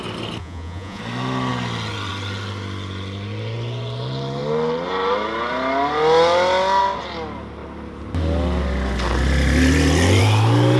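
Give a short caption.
Several sports cars accelerating hard one after another, each engine revving up in rising sweeps that drop back at each gear change before climbing again.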